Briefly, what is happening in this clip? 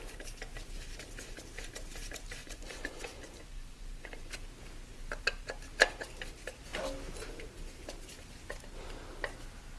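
Scattered small clicks and taps of a new distributor rotor being pressed into place and the distributor cap being fitted on a Chevy 350 V8.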